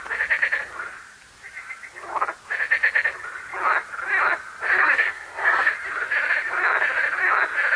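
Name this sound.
frog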